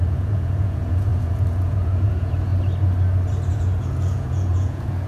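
A steady low rumble, with a few faint high chirps over it in the second half.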